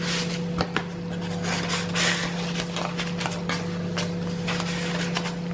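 Paper and card rustling, with soft clicks and swishes, as tags are pulled from pockets and thick pages of a handmade junk journal are turned, over a steady low hum.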